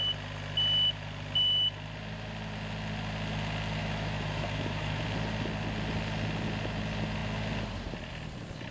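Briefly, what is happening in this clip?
John Deere 35D compact excavator's diesel engine running steadily as the machine tracks on pavement.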